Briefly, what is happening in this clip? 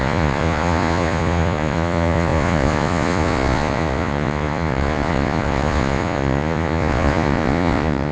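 A KiHa 261 series diesel express train (the Lavender set on the Hokuto service) pulls out of the station past a platform.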